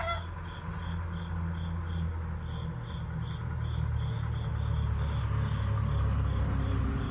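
A rooster crows once, briefly, right at the start, over an insect chirping steadily about three times a second. A low rumble underneath swells in the second half.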